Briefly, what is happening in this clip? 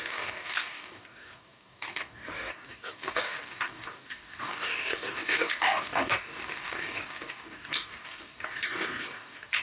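Wet chewing and smacking of people eating tender boiled chicken, meat pulled apart by hand, with scattered light clicks.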